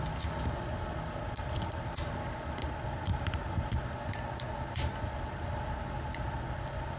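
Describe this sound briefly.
Small metallic clicks and scrapes of a lock pick and tension wrench working the keyway of an American 2500 six-pin puck padlock during picking.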